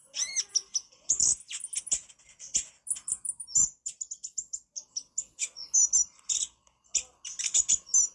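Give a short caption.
Male Van Hasselt's sunbird (konin, 'kolibri ninja') singing a fast, chattering run of high-pitched chips mixed with short rising and falling notes, almost without pause.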